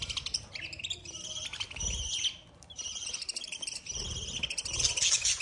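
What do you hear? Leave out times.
A flock of budgerigars chattering and chirping together, many birds at once in a dense, unbroken stream of calls.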